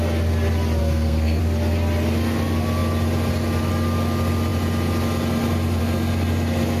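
Amphibious tour vehicle's engine running steadily while afloat, a loud, even low drone.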